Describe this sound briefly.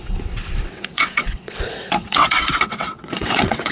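Close handling noises of camping gear being packed: clatter and rustling of a rubber hose and items knocking inside a plastic storage bin, in a string of sharp clicks and knocks.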